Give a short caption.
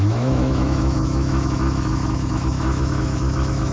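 VW Golf 2.0 TSI turbocharged four-cylinder engine revved while standing.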